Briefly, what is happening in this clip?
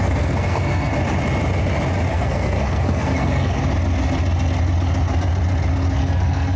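A lashup of diesel-electric freight locomotives (GE C44-9W, EMD SD40N, GE ES44AH and ES44AC units) passing one after another at close range, their engines making a deep, steady rumble.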